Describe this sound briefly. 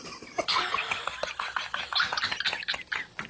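A teenage boy coughing in several sudden bursts.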